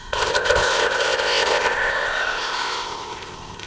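A car passing on the road: tyre and engine noise that starts suddenly, holds, then fades after about three seconds, with a tone sliding down in pitch as it goes by.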